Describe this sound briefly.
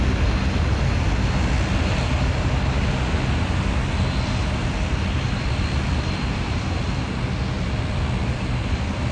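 Airbus A380 jet engines running as the airliner taxis out: a deep rumble with a faint steady high whine.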